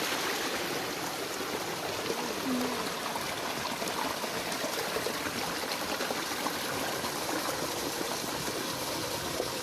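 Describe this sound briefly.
Small rocky stream running over stones and spilling down a little cascade into a shallow pool: a steady rush and splash of water.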